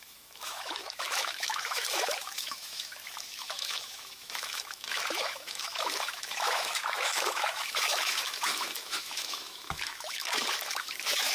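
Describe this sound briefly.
Water sloshing and trickling in irregular bursts as food is rinsed and washed by hand in shallow stream water.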